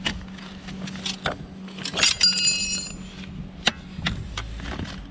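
Metal tools clicking and clinking as a brake caliper piston compressor is handled and fitted over the caliper, with one ringing metallic clink about two seconds in and a sharp click about a second later. A low steady hum runs underneath.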